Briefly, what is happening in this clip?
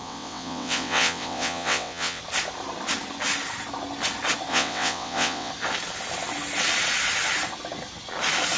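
Cotswold Heritage Perseus model steam engine running on live steam.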